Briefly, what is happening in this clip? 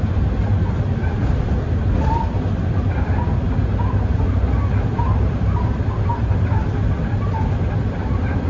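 Mercedes-Benz Citaro facelift city bus running: a steady low rumble of engine and road noise.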